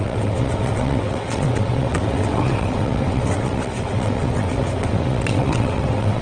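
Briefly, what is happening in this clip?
Small carving knife scraping and cutting into pumpkin flesh, with a few sharp little clicks, over a steady low background hum.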